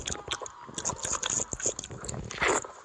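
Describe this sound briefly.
Close-miked eating of curry and rice by hand: wet chewing and lip smacking, a dense patter of mouth clicks with a few louder smacks.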